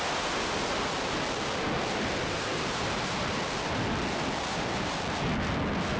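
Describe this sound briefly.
Jet noise from a Saab JAS 39C Gripen's single Volvo RM12 afterburning turbofan as the fighter flies a display.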